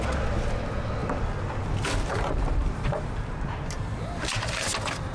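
Hard-sided Bison 25-quart rotomolded cooler being opened: its rubber latch unhooked and the plastic lid lifted, with scattered clacks and knocks of plastic and crinkling paper inserts, over a low steady rumble.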